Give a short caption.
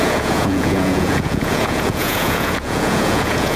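Wind buffeting the microphone: a loud, steady rushing rumble, heaviest in the low end, with a few brief dips.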